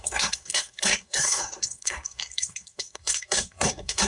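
Metal spatula scraping and tapping against a metal kadai as peanuts are stirred in hot oil, the nuts clicking against the pan. Irregular clicks and scrapes, sparser in the middle and busier again near the end.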